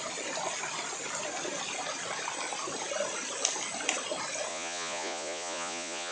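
Mountain stream rushing over rocks in a steady wash, with two faint clicks about three and a half seconds in.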